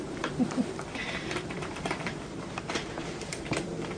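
Light clicking: a quick run of sharp clicks at the start, then scattered, fainter clicks and taps over a low steady background.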